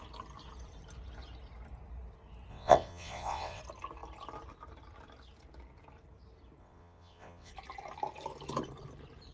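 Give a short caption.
A drink poured from a glass jug into drinking glasses, three pours one after another.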